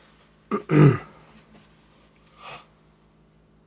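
A man clears his throat once about a second in: a short, rough vocal burst that drops in pitch. A fainter, briefer sound follows near the three-second mark.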